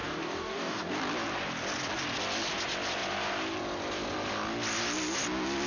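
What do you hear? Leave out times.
Motocross bike engine revving hard, its pitch repeatedly climbing and falling as the throttle is worked.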